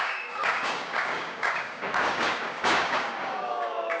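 Wrestling crowd clapping in a steady beat, about two claps a second, with voices calling out over it; near the end one voice is drawn out, falling in pitch.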